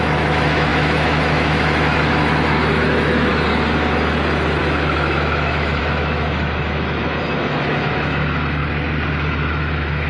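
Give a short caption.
Truck-mounted borewell drilling rig running.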